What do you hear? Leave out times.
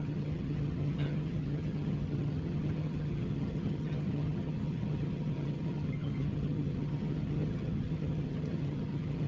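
Steady low rumble of engine and airflow noise inside the cabin of an Airbus A319 on final approach.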